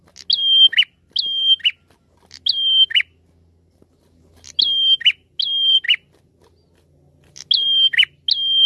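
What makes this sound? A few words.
tailorbird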